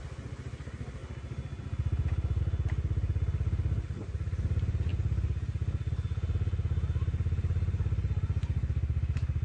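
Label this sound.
motorcycle engine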